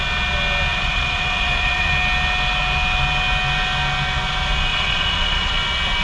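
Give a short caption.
English Electric Lightning's Rolls-Royce Avon turbojet running, heard from inside the cockpit: a steady jet whine of several high tones over a low rumble.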